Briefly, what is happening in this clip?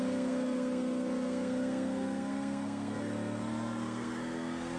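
Ford Y-block V8, a 292 bored and stroked to 325 cubic inches and fed by twin Holley Sniper throttle-body fuel injection, running at high revs.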